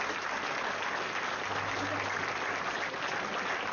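Large crowd applauding steadily, with a few voices mixed in.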